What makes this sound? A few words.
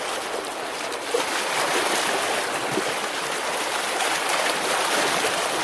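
ocean waves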